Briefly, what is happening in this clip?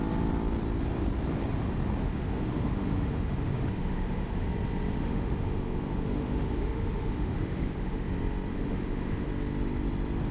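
Motorcycle engine running at road speed.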